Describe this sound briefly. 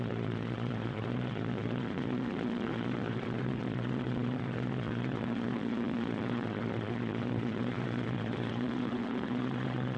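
A 52-inch Wright Sentar mower's engine running steadily while its deck blades mulch leaves: a loud drone that holds one pitch, with an even rushing noise over it.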